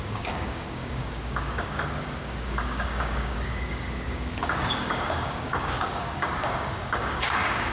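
Table tennis ball clicking: a few light bounces early, then, from about halfway, a quick run of sharp clicks of the celluloid ball on rubber paddles and the table, roughly two or three a second, loudest near the end.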